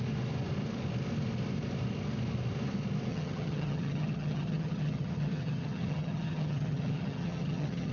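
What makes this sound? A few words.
machinery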